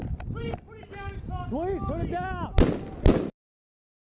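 Two gunshots about half a second apart, a little under three seconds in, after which the sound cuts off abruptly.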